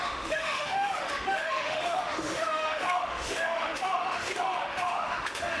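A small live wrestling crowd and the people around the ring shouting and yelling over one another, with a few sharp knocks mixed in.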